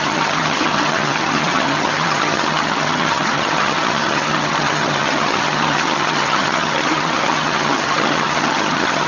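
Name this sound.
stream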